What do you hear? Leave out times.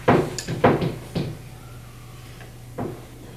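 A string of irregular clicks and knocks.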